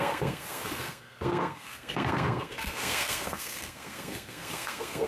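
Cardboard box being shifted and handled: irregular scrapes, rustles and knocks.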